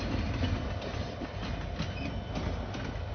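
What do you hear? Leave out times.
Canadian Pacific double-stack container well cars rolling past, with a steady rumble of wheels on rail and irregular clicks and clatter at the rail joints.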